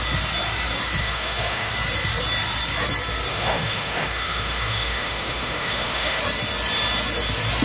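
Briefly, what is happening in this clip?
Dyson V10 Animal cordless stick vacuum running steadily with its motorised rotating brush head over carpet: a high motor whine over rushing suction.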